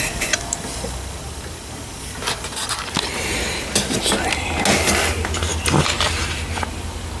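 Steel drill bits clicking and rattling faintly as a hand sorts through a metal drill index in a toolbox drawer, with scattered sharper clicks, the loudest about four and a half seconds in, over a low steady hum.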